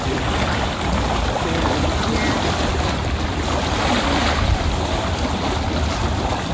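Small river waves lapping and washing against a rocky shoreline, a steady wash of water with a low rumble underneath.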